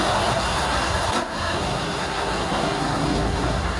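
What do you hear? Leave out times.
SCAG V-Ride II stand-on mower's engine running steadily while it plows light snow.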